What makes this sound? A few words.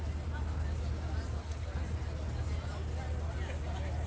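boat engine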